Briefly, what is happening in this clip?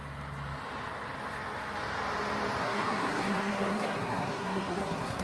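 Petrol walk-behind lawn mower engine running and being pushed across grass, growing steadily louder.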